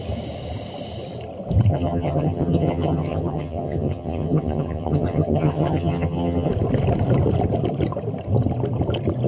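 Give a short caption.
Scuba diver breathing through a regulator underwater.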